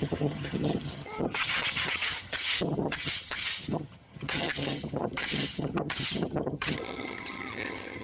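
Rifle fire: a quick, uneven string of about a dozen single shots, sharp cracks with a short echo after each, ending about six and a half seconds in.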